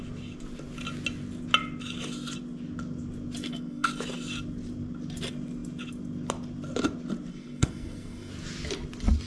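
Scoop and hand scraping and tapping inside a metal tin of infant formula powder while a plastic baby bottle is filled and handled, giving scattered light clicks, clinks and knocks. A steady low hum runs underneath.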